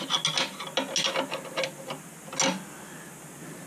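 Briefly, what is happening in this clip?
Spanner working the nut onto a BSA A70L motorcycle mainstand's pivot bolt: short runs of quick metallic clicks, over and over, as the nut is turned up to its shoulder.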